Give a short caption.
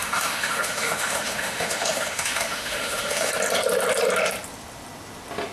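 Water poured from a glass bottle into the stainless steel mixing bowl of a Thermomix TM5.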